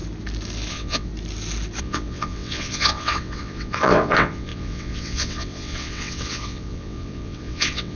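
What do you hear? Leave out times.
Glossy yellow glitter slime being pulled out of its plastic tub and handled: sticky peeling sounds with scattered sharp pops and clicks.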